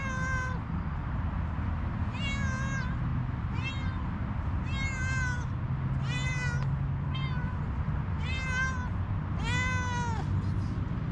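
A tortoiseshell cat meowing repeatedly, about nine short meows each rising then falling in pitch, over a steady low background rumble.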